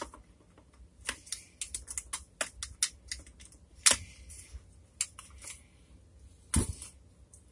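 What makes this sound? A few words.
plastic parts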